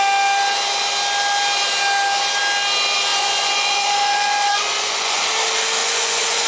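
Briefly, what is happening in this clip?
Electric router in a benchtop router table running with a steady high whine.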